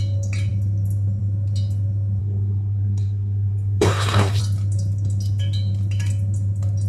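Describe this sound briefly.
Metal spoon clinking and scraping against ceramic plates and a pan while food and melted butter are spooned out.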